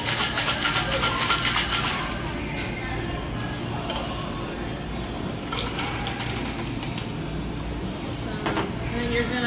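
Ice rattling hard in a metal cocktail shaker as a margarita is shaken, about four to five strokes a second, stopping suddenly about one and a half seconds in. Afterwards the shaken drink is poured from the shaker tin into a glass, with a few light metal clinks.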